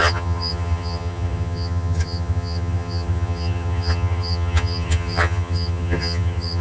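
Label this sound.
chirping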